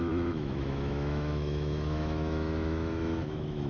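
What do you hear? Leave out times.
Pit bike's single-cylinder engine heard from on the bike during a track lap. Its pitch repeatedly drops as the throttle is rolled off into corners and climbs again as it accelerates out.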